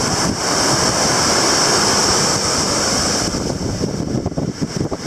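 Wind buffeting the microphone in gusts, over the steady hiss of ocean surf; the high surf hiss drops away about three and a half seconds in, leaving mostly wind rumble.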